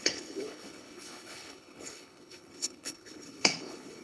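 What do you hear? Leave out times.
Spatula folding a thick batter into beaten egg whites in a metal mixing bowl: soft squelching and scraping, with scattered clicks of the spatula against the bowl.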